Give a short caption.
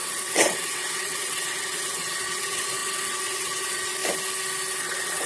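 Electric hand mixer running steadily with an even motor whine, its twin beaters whisking eggs into a froth in a bowl.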